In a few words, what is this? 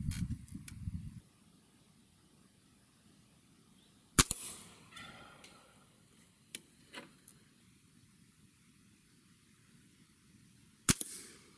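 air rifle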